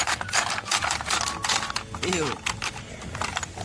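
Rapid plastic clicking and clacking from a Hungry Hungry Hippos game board as its hippo levers are pressed and a dog eats treats off it. The clicks are thickest in the first couple of seconds, then thin out.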